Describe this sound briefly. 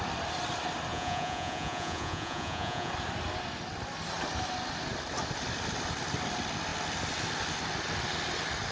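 Kobelco SK220 excavator's diesel engine running under load as it digs and dumps soil, with a higher-pitched tone that comes and goes.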